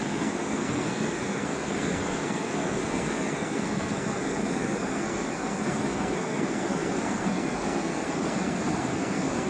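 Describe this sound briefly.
A fast-flowing river rushing over shallow rapids: a steady, unbroken rush of white water churning over rocks.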